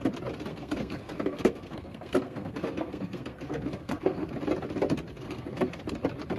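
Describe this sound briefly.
Rain on a parked Mercedes heard from inside the cabin: a dense, irregular pattering of drops.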